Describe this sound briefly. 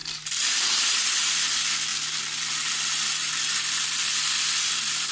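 Dry bird seed poured from a plastic pot through a rolled paper funnel into a plastic bottle: a continuous rattling hiss of grains sliding over the paper and falling into the bottle, stopping briefly a few times.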